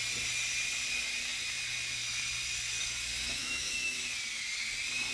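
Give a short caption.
Blade mCX micro coaxial RC helicopter flying, a steady high whine from its small electric motors and rotors that wavers in pitch as the throttle changes.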